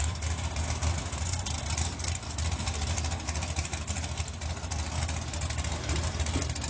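Camaro drag car's engine idling loudly and steadily at the start line while it stages, a fast even rumble with no revving or launch.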